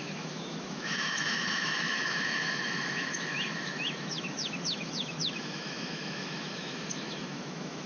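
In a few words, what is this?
breathing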